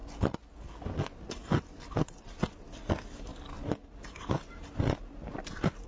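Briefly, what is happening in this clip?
Crushed ice being chewed: many sharp, irregular crunches of ice breaking between the teeth.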